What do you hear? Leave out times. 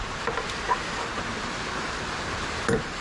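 Side cutters snipping the ends off blue electrical wire, with a handful of sharp clicks and knocks of the cutters and wire against the workbench, over steady rain noise.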